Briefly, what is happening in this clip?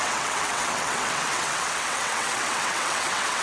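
Steady rushing noise of city traffic.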